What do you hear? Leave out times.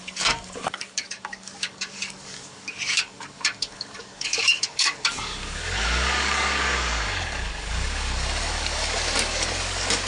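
Metal clicks and knocks of a galvanized boat-trailer clamp being worked by hand.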